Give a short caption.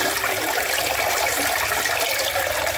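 Salt water pouring in a steady stream from a tilted plastic bucket through a metal colander into a bucket below, draining the brine off rice seed that sank in a salt-water seed-selection test.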